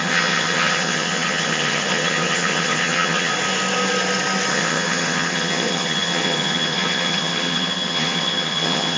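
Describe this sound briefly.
Wire-cut EDM machines running in a machine shop: a steady mechanical hum with several high, steady whine tones over a hiss.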